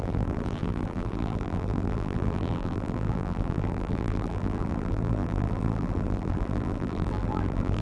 Dnieper river, Dnipro, Ukraine - Dnieper river [Dnipro]